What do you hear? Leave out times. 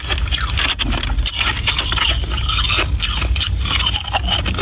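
Crushed ice being chewed close to the microphone: a rapid, continuous run of crisp crunches and crackles, over a steady low rumble.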